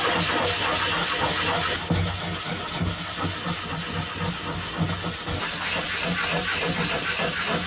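Fine-grit sandpaper on a small block rubbed rapidly back and forth over a filled patch in a Gibson J45's spruce top, a steady scrubbing that starts abruptly and grows louder again near the end; the filled repair is being sanded flush with the top.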